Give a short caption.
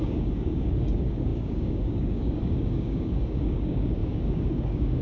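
Jet airliner in flight heard from inside the passenger cabin: a steady low rumble of engine and airflow noise.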